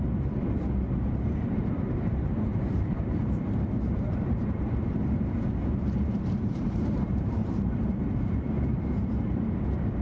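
Inside the passenger cabin of an E2 series Shinkansen running at high speed: a steady low rumble with a constant hum under it.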